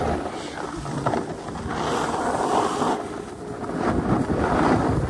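Snowboard edges scraping over groomed snow through a run of turns, the hiss swelling and easing with each turn.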